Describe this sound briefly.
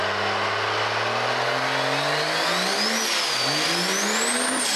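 Diesel pickup truck doing a burnout, its rear tyres spinning in a cloud of smoke.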